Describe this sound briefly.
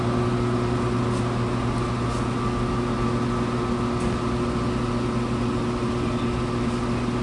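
Steady mechanical hum of running machinery, several constant tones held without change.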